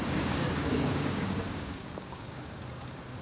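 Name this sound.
water main break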